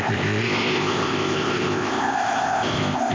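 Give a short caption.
Mack truck's diesel engine pulling hard under load as the truck claws up a muddy grade in all-wheel drive.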